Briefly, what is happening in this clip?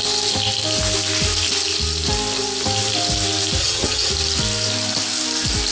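Potato pieces frying in hot mustard oil in a metal kadai: a steady sizzle, with a metal spatula scraping and turning them now and then.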